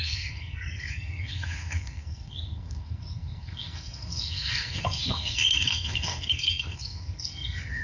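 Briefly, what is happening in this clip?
Small birds chirping and singing in the background, many short rising and falling calls, over a low steady rumble.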